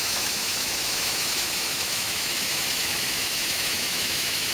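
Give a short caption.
Steady rushing of a rocky forest stream and a small waterfall pouring over rocks into a pool, an even hiss with no change.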